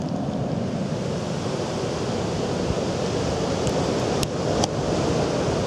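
Steady outdoor rushing noise with a few sharp clicks: one near the start and two close together about four and a half seconds in.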